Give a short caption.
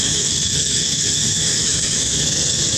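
Steady high-pitched insect chorus, continuous and unchanging, over a low steady rumble.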